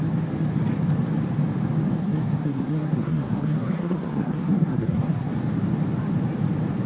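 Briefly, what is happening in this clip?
Steady cabin noise of an airliner in flight on its approach: a dense, even low rumble of engines and rushing air, heard from inside the passenger cabin by the window.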